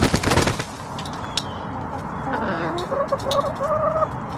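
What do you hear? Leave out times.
Hens clucking while they peck at food in a metal pan, many quick sharp pecking clicks.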